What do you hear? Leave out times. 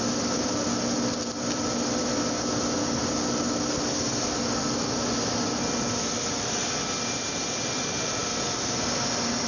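2015 Multicam 3000 Series CNC router running, its spindle and bit milling pockets in a white sheet.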